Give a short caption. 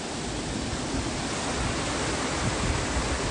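Woodland stream rushing, a steady noise of running water that rises and falls a little.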